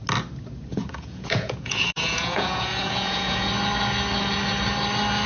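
Two light plastic knocks as makeup brushes are set into a mini washing-machine brush cleaner. Then its small electric motor starts about one and a half seconds in and runs with a steady hum and whine.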